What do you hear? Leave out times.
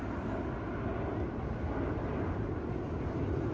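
Formation of small jet aircraft passing overhead: a steady rumble of jet engines.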